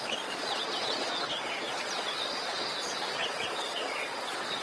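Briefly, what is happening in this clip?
Many short, high bird chirps scattered throughout, over a steady rushing noise like running water and a steady high-pitched tone.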